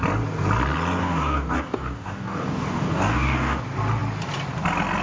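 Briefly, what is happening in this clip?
Four-wheel-drive engine running at low speed under load, revving up in repeated swells as the vehicle crawls over an obstacle.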